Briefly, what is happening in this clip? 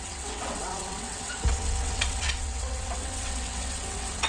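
Ginger sizzling as it fries in oil in a pan, stirred with a spatula that clicks and scrapes against the pan.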